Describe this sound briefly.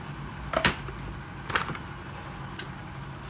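Four sharp knocks and clicks, with a few weaker ticks, from hard objects being handled, over a faint steady low hum.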